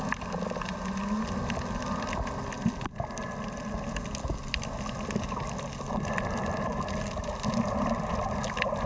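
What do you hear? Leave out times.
Muffled underwater sound from a camera held below the surface: a continuous low rumble of moving water.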